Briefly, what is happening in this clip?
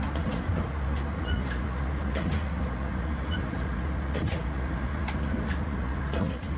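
Moka Railway diesel railcar running along the track, heard from inside the car: a steady engine drone under rolling noise.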